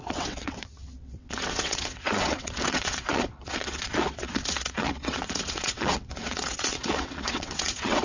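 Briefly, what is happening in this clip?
Thick, glossy semi-floam slime with marshmallow foam beads being squeezed, folded and pressed by hand, giving rapid crunches and bubble pops.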